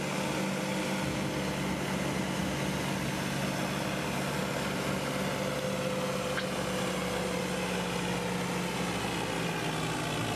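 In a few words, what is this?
tractor engine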